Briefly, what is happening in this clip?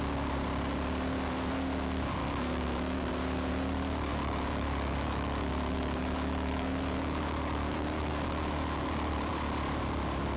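XY250STXE quad's engine running loud and without a break as it is ridden along dirt and grass tracks, its pitch rising and falling with the throttle, picked up by a microphone mounted on the quad.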